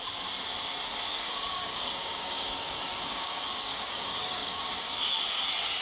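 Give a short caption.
Hand tool working a marble statue: a steady scraping hiss.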